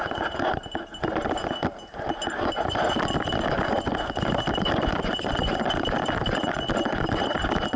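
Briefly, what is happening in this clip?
Continuous jostling and rattling of an action camera strapped to a running dog, with the dog's quick footfalls on a dirt trail.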